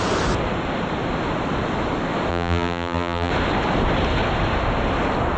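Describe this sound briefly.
Ocean surf washing through shallow water, a steady rush of waves and foam close to the microphone.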